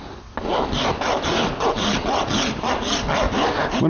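A farrier's rasp scraping across the bottom of a horse's hoof in repeated back-and-forth strokes, about three a second, starting about half a second in. The strokes level the hoof down toward a black line marked on the sole.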